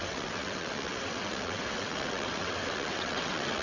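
Steady rushing noise of ocean surf and wind, with wind rumbling unevenly on the phone's microphone.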